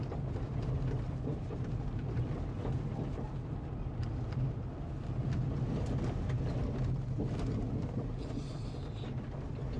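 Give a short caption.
Road noise inside a vehicle's cabin driving on a gravel road: a steady low rumble of tyres and engine, with many small ticks of loose gravel.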